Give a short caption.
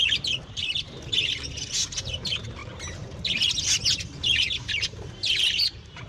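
Budgerigars chirping and chattering.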